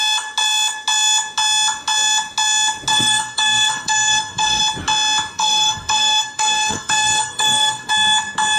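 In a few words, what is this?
phone alarm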